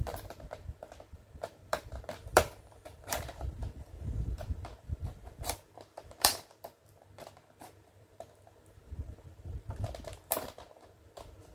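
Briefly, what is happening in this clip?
A stiff plastic blister pack and its cardboard backing card being handled and cut open with scissors.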